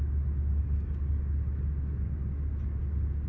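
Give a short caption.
Steady low drone of an Airbus A319 airliner's engines and airflow in cruise, heard inside the passenger cabin.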